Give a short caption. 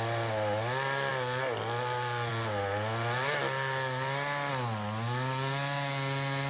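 Chinese-made two-stroke chainsaw running at high revs while cutting mahogany wood, its engine note dipping briefly and recovering about a dozen times.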